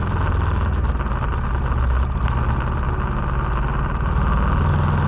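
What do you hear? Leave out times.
KTM 990 SMT's V-twin engine running on the move, its pitch rising and falling as the rider accelerates and backs off.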